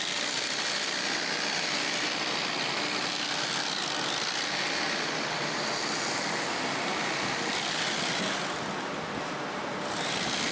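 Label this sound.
bag closing machine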